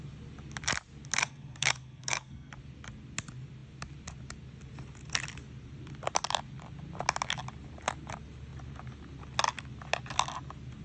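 Sharp plastic clicks and clacks of a toy mini vending machine being worked and small toy cans dropping and clattering into its tray, some coming in quick runs. They start about half a second in and stop about ten and a half seconds in, over a steady low hum.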